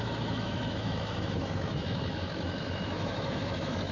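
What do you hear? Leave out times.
Mahindra Yuvo 575 DI tractor's four-cylinder diesel engine running under load as the mud-caked four-wheel-drive tractor struggles through deep paddy-field mud.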